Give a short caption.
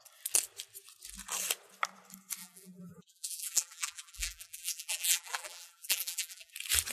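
A garlic clove being peeled by hand, its papery skin crackling and tearing in irregular bursts.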